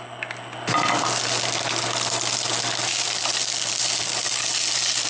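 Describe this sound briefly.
Cocktail sausages sizzling in hot oil in a nonstick frying pan while being stirred with a wooden spatula.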